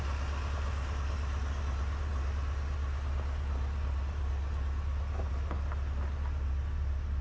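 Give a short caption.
Ford F-350 Super Duty's 7.3-litre gas V8 idling steadily, heard from underneath the truck close to the engine.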